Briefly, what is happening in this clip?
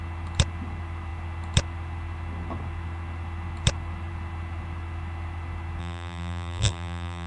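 Four sharp computer mouse clicks, spaced irregularly, over a steady low electrical hum.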